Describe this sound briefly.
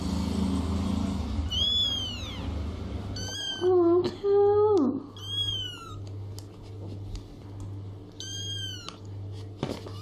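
Kittens meowing.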